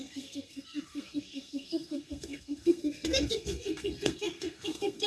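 Young girls laughing and giggling in a long run of quick, evenly repeated syllables, about five a second.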